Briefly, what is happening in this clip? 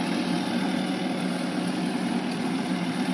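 Engine of a compact front-bucket utility vehicle running.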